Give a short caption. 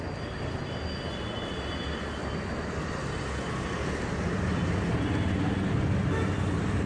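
City road traffic heard on the move.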